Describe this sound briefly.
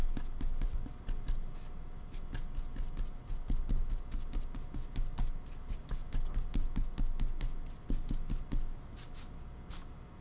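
Small paintbrush stroking acrylic paint onto paper: soft, irregular scratchy brushing strokes, with light knocks of the hand and brush against the table.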